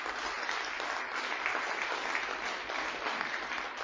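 Audience applauding steadily in a hall, many hands clapping at once, thinning out just after the end.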